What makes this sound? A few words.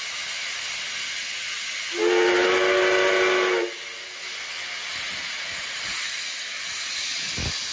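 steam locomotive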